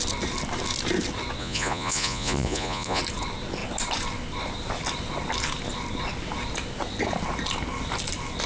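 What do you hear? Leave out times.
Close-miked eating of chicken curry and rice by hand: chewing and biting.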